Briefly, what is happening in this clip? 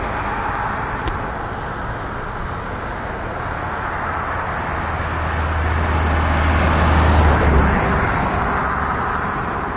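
Car driving along a road.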